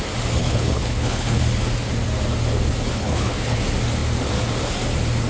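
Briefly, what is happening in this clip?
Tour boat under way: its engine running with a steady low drone, over rushing sea water and wind on the microphone.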